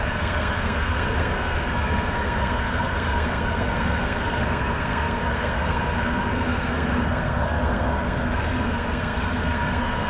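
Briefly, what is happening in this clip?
Racing riverboat's outboard motor running steadily at speed, heard from a helmet camera, with a constant whine over a heavy low rumble.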